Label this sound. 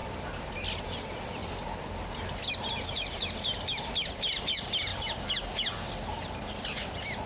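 birds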